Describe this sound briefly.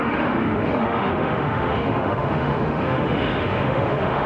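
Jet airliner engines running on the runway, a loud steady rushing noise that holds at the same level throughout.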